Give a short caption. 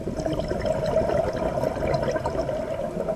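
Scuba diver breathing through a regulator underwater.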